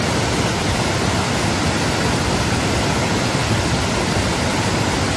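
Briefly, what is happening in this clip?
A tiered waterfall cascading over rock ledges: a steady, even rush of falling water with no breaks or changes.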